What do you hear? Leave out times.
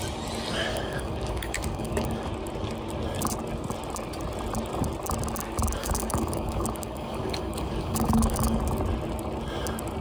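Bicycle rolling over a rough concrete road, rattling and clicking as it goes, with a couple of louder knocks over bumps.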